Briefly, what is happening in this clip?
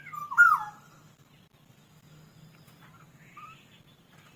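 Juvenile black-naped oriole giving short whistled calls that swoop up and down.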